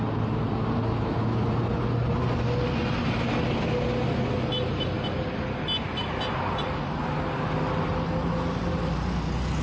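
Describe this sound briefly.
City street traffic noise: a steady bed of engine and road noise, with vehicles passing in a few slow swells.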